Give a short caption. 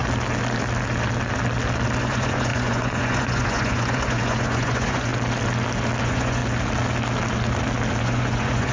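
Shrimp simmering in a frying pan of garlic butter sauce, the sauce bubbling and sizzling with a steady crackle. A steady low hum runs underneath.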